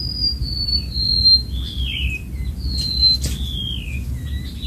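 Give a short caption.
A songbird singing a long run of clear, slurred whistles, most of them gliding down in pitch, one after another with short gaps, over a steady low rumble of background noise.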